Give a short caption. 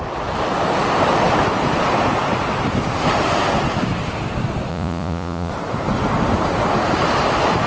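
Surf breaking and washing up a sandy beach.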